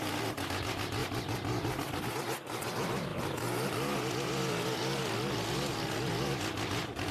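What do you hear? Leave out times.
Gas-powered lawn equipment engine running steadily under load, its pitch wavering up and down as it works, with a few brief dips in level.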